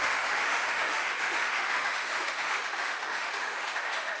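A roomful of people applauding, a dense steady patter of many hands clapping that slowly dies down near the end.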